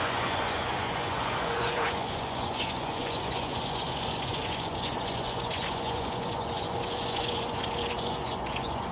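Hand-held foam sprayer hissing steadily as it sprays cleaning foam, cutting off near the end.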